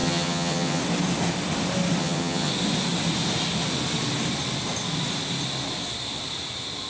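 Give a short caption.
BVG IK-series small-profile U-Bahn train pulling into a station, its rumble fading as it slows to a stop.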